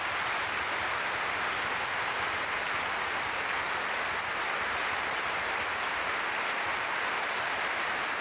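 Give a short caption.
Concert audience applauding: dense, steady clapping that holds at an even level.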